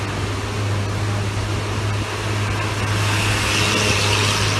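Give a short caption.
A vehicle engine running with a steady low drone.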